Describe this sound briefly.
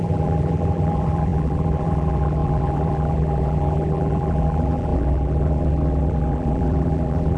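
Cessna 172M Skyhawk's 150 hp Lycoming O-320 four-cylinder engine and McCauley fixed-pitch propeller running steadily in flight, a constant deep drone heard inside the cabin.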